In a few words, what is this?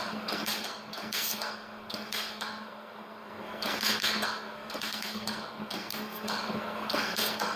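welder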